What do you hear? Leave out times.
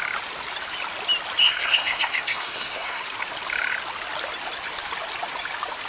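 Steady rush of a forest stream, with several bursts of quick, rapid chirping calls from small wild animals.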